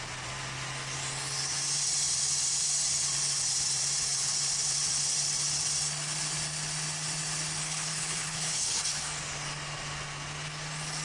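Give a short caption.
Turbocharged 1.5-litre engine of a Toyota Avanza Veloz at highway speed, heard from inside the car.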